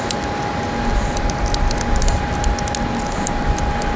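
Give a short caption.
Electric kontiki winch running with a steady whine as it winds in the longline, with scattered light clicks and metal jingles from the hooks and trace clips being handled.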